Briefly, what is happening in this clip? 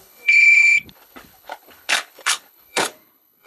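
Shot-timer start beep.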